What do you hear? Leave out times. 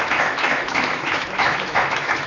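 Audience applauding.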